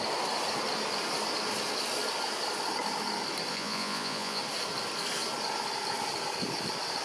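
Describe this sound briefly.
Steady high-pitched chorus of insects buzzing in tropical forest, over a faint haze of outdoor ambience.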